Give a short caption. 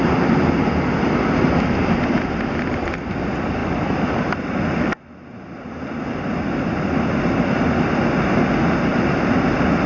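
Loud, steady rush of fast, churning white water.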